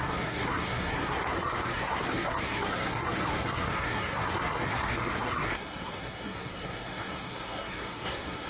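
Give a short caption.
Water running and bubbling, with a low rumble underneath.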